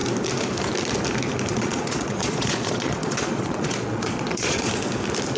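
Clear plastic bag crinkling in quick, irregular crackles as hands squeeze and open it.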